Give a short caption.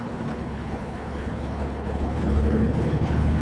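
A heavy vehicle passing.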